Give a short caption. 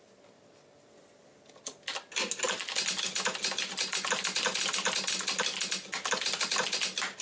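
Fast typing on a Qwerkywriter S typewriter-style mechanical keyboard with round keycaps over Cherry MX switches: dense runs of clacking keystrokes.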